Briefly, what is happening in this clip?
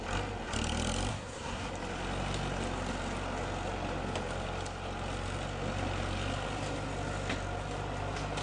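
Engine of an off-road, four-wheel-drive bucket truck running steadily, with a couple of sharp clicks.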